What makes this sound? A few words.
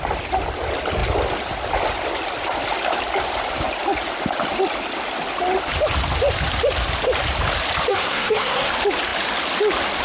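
animal call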